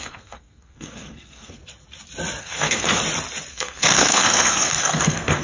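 Thin plastic shopping bag rustling and crinkling as it is handled, with softer rustles of packing at first and the loudest crinkling from about three and a half seconds in.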